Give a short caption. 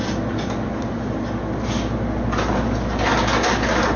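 Makeup packaging being handled.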